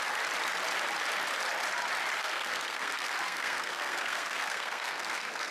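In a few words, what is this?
audience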